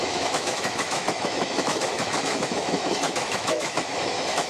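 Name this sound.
steam train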